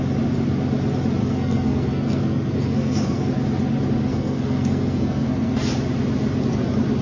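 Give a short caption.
Steady low machine hum from a running motor or fan, with a couple of faint clicks.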